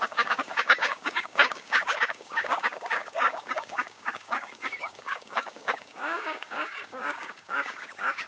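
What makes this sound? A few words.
duck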